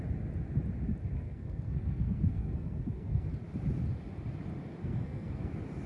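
Wind buffeting the microphone in uneven gusts: a loud low rumble that rises and falls.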